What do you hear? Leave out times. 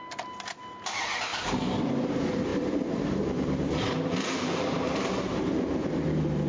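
Dodge Dakota pickup's engine starting through a newly fitted exhaust, with a 12-inch glass pack muffler and dual pipes out to chrome tips: a steady beep and a short crank.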